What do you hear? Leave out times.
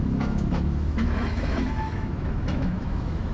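Steady low rumble of street traffic, with light clicks and taps scattered through it.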